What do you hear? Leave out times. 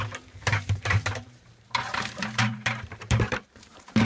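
Rustling and crackling of wet leaves, twigs and forest undergrowth in irregular bursts, as someone pushes through it on foot.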